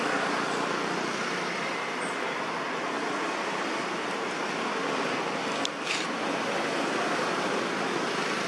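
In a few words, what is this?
road traffic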